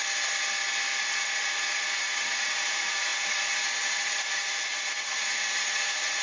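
Manual metal lathe running steadily during parting-off of small nuts from bar stock: an even machining hiss with a whine of several steady high tones and no knocks or changes in pitch.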